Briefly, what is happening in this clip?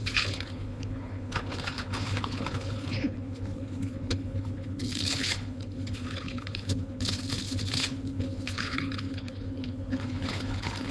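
Irregular rustling and crinkling in short bursts, with a few sharp cracks, over a steady low hum.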